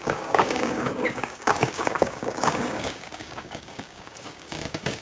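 Plastic cellophane wrap around a shipping box crinkling irregularly, with small crackles, as it is cut through and pulled off.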